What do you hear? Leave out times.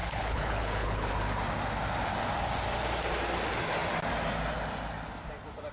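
A large pack of road-racing bicycles passing close by: a steady rush of tyres and freewheels.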